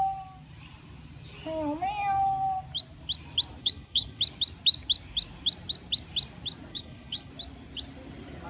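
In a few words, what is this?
kitten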